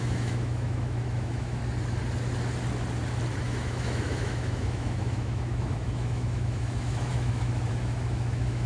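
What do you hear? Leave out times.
Wind buffeting the microphone over the sound of choppy sea waves, with a steady low hum underneath.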